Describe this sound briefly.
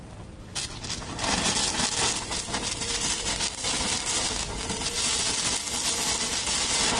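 Handheld Standard Fireworks pencil cracker burning.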